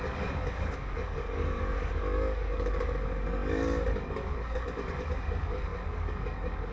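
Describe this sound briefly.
Dirt bike engine revving up and falling back again and again as the bike is ridden over a dirt track, with a heavy low rumble of wind on the helmet-mounted microphone.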